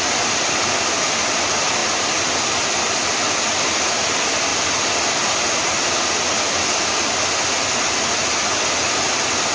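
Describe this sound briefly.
Steady rain, an even, unbroken hiss with no separate drops or other events standing out.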